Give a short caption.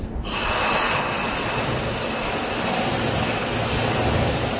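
Black domestic sewing machine driven by an add-on electric motor, running steadily at speed as it stitches through fabric.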